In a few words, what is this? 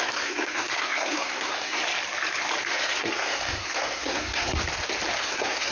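rain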